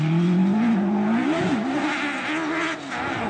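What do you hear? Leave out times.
Off-road rally car engine at full throttle on a dirt stage.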